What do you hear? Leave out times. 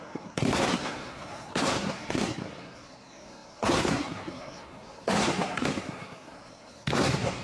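Consumer aerial firework cake (TNT Aerial Power Barrage Pack) firing its shots one after another.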